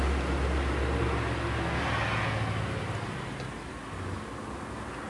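A low steady rumble that fades over about four seconds, with a single sharp click near the start as small parts are handled.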